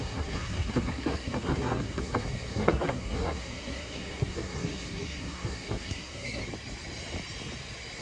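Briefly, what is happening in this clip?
GB Railfreight Class 66 diesel locomotive.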